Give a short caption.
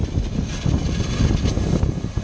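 Oxy-fuel brazing torch burning with a loud, steady rushing hiss as its flame heats the brazed copper line joints on a scroll compressor to unsweat them for removal.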